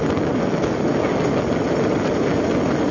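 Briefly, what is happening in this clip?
Steady rush of wind and road noise on the microphone of a moving motorcycle, with the engine buried in it, riding on along a concrete road.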